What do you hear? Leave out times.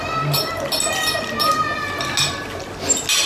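Metal fork clinking against a plate of spaghetti several times.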